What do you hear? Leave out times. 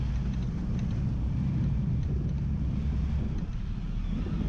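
Sport-fishing boat's engines running with a steady low rumble, mixed with wind buffeting the microphone and water churning in the wake at the stern.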